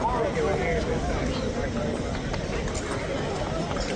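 Indistinct talk of nearby spectators, voices chattering in the background, clearest in the first second and a half.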